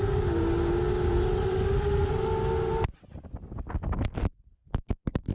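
5-inch FPV quadcopter's motors and propellers whining steadily with wind rush at speed. About three seconds in it crashes into the grassy, rocky slope: the whine cuts off suddenly and a quick run of sharp crackles and knocks follows as it hits and tumbles, then it goes still.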